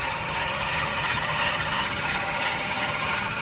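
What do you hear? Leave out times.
1910s E. Paillard & Co. spring-motor (clockwork) fan running, its brass gear train whirring with a fast, even ticking.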